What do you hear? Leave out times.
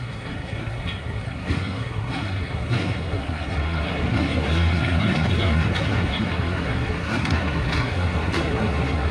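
Diesel locomotive passing close at low speed, its engine running loudly and its wheels clicking over rail joints.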